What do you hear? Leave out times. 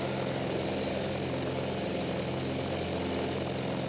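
A Cessna O-2A's twin Continental IO-360 piston engines and propellers, front and rear, drone steadily in cruise, with a slow, regular pulsing beat in the engine note.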